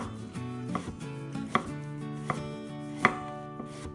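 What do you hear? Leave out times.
Chef's knife slicing a green plantain into rounds on a wooden cutting board.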